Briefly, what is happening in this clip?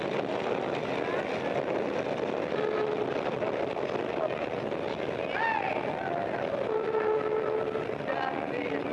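Busy city street ambience on an early sound-film recording: a crowd of voices talking over a steady wash of street and traffic noise.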